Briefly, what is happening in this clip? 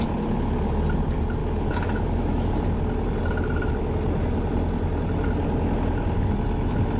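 Hino Liesse II minibus (SDG-XZB50M, 5-speed automatic) diesel engine running steadily.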